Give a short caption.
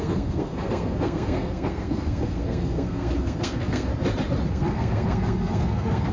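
Vande Bharat Express electric train running at speed, heard from inside the coach by the doors: a loud, steady rumble of the wheels and coach, with a few sharper knocks.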